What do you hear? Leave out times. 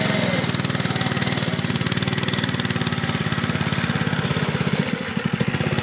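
Engine of a Motomir Scout-7 Botsman fat-tyred mini-bike running under load as it ploughs through deep mud.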